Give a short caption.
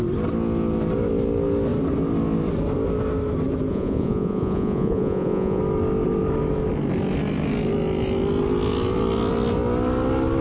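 Motorcycle engine running at road speed, its pitch slowly rising and falling as the throttle is opened and eased, over a steady rush of wind and road noise.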